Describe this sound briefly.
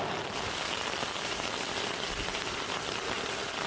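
Steady hiss of rain mixed with the whine of a Boeing 737-500's CFM56 jet engines running.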